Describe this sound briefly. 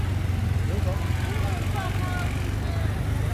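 Busy street market.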